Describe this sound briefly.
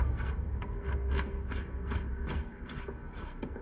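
Hand rivet-nut tool being unscrewed from a freshly set steel insert in a sheet-metal body panel: a string of irregular light metallic clicks and scrapes as its threaded mandrel backs out.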